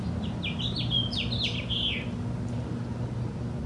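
A songbird singing a quick phrase of about eight short, high, falling notes that ends in a longer falling note, a little over two seconds in.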